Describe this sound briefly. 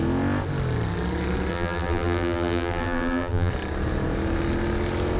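Honda CX650 cafe racer's V-twin, fitted with Peashooter mufflers, accelerating away from a standstill. The revs rise in three pulls through the gears.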